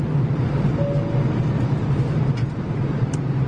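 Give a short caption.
Steady cabin noise of an Airbus A330-300 airliner in flight, a constant rumble of engines and airflow, with a few faint light clicks.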